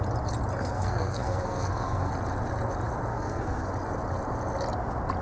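Kerosene pouring in a thin stream from a plastic jug into a glass mason jar, stopping about four and a half seconds in, over a steady low background rumble.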